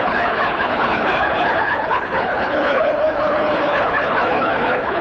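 Studio audience laughing, many people together at a steady level.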